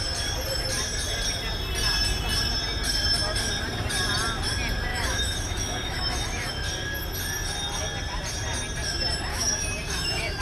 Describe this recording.
India, Karnataka, Bangalore, street, temple